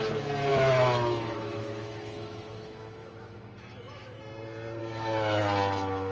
Unnamed Road, Derby, UK - british motorcycle grand prix 2005 ... moto grand prix ... ...
british motorcycle grand prix 2005 ... moto grand prix qualifying ... one point sony stereo mic to minidisk ...
England, United Kingdom, 23 August 2005, 14:00